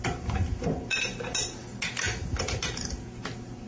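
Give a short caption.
Irregular metallic clicks and clinks from a socket torque wrench being worked on the tie-rod nuts of a waterjet intensifier, the nuts being tightened to 40 foot-pounds.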